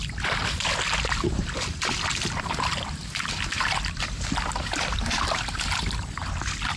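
Footsteps through wet grass and shallow mud: a string of short, irregular rustles and squelches.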